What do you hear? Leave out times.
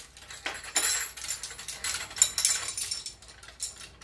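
Metal carabiners and rigging hardware clinking irregularly while climbing rope is pulled and handled to set up a canyoning rig.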